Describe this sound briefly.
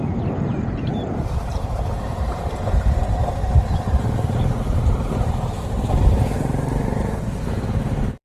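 Outdoor field recording with a steady low rumble.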